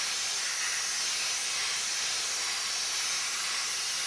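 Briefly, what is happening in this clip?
Weidner dry steam cleaner jetting steam from its lance onto a forklift's wheel and steering parts: a loud, steady hiss with no breaks.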